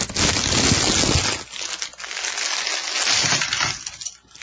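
Loud crinkling and rustling handling noise close to the microphone, with scattered clinks, in two long stretches with a short lull about two seconds in.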